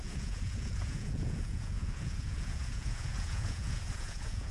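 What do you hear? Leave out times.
Wind buffeting the microphone in a steady low rumble while cross-country skiing, over a continuous hiss of skis gliding on packed snow.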